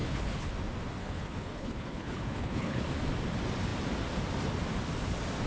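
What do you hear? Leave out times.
Sea waves washing on a rocky shore in a steady surf, with wind noise on the microphone.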